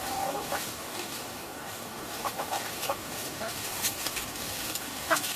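Mixed flock of backyard hens (Rhode Island Reds, Wyandottes, Black Australorps) clucking in short, scattered calls. There is one held note near the start and a quick run of clucks midway, with a few sharp clicks, the loudest near the end.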